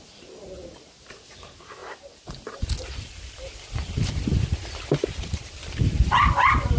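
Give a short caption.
Cherry-tree branches being reached into and pulled down, with the phone rubbing and bumping in the hand.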